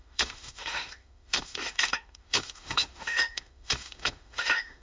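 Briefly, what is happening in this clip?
Loose limestone rocks clinking and knocking against each other as they are pried with a steel bar and pulled out by hand: a long uneven series of sharp clicks, some ringing briefly.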